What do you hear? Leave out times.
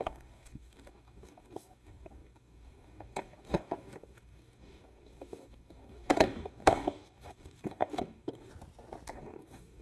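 Plastic retaining clips snapping loose as a plastic bumper cover section is pried and pulled off a Jeep Gladiator's factory rear bumper. A dozen or so sharp snaps come at uneven intervals, with quieter rubbing and handling of the plastic between them.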